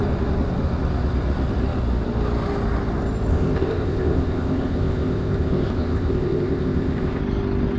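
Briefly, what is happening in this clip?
Motorcycle engine under way with wind rushing over the microphone.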